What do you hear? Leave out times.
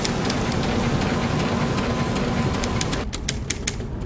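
Vintage manual typewriter being typed on.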